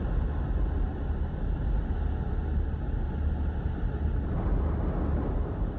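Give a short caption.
Steady, loud relaxation noise track: a constant even rush with its weight in the low end, presented as a calming noise that is neither white nor brown noise.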